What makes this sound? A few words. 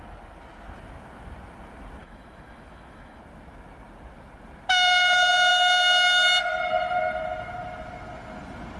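freight train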